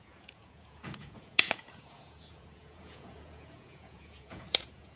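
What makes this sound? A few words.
bonsai cutters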